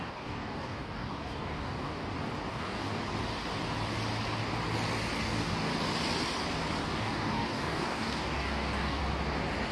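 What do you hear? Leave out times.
City street traffic on a wet road.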